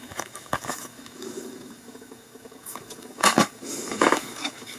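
Plastic Blu-ray case being handled: faint scattered clicks and rustling, with two sharp clicks close together about three and a half seconds in.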